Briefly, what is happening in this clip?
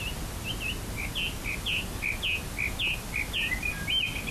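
A songbird singing faintly.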